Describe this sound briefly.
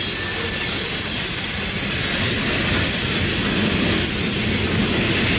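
Loaded iron ore hopper cars of a long freight train rolling past, steel wheels on rails: a steady, loud rumble and rail noise, with thin high-pitched tones coming and going.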